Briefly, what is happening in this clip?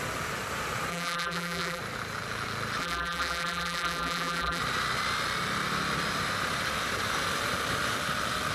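Electric motor and gearbox of a WLToys 12428 RC truck whining as it drives over asphalt, with the whine rising and falling as the throttle changes and cutting briefly a few times as the throttle is lifted, over steady tyre rumble.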